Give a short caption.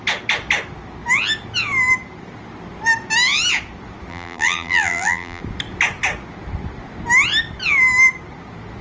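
Alexandrine parakeet calling: a long string of short squawks and whistled calls, many sliding down in pitch.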